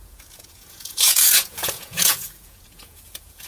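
An 80-grit hook-and-loop sanding disc being fitted to a sander's pad: a short noisy burst about a second in, then two briefer ones.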